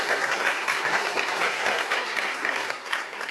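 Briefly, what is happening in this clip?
Audience applauding.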